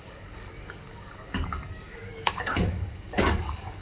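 A spatula stirring minced-meat and tomato sauce in a cooking pot: a few scraping strokes and knocks against the pot, starting about one and a half seconds in.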